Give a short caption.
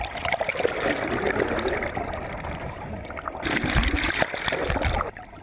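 Turbulent whirlpool water churning and gurgling over a submerged camera, muffled.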